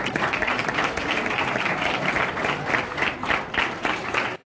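Audience applauding, many hands clapping at once, cutting off suddenly near the end.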